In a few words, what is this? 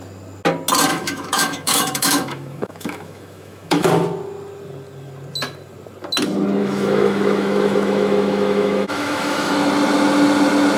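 microwave oven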